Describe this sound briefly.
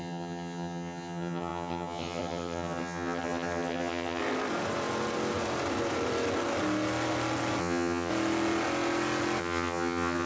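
Pontiac door-slammer drag car's engine running loudly, revving up and held at high revs during a burnout as its rear tyres spin.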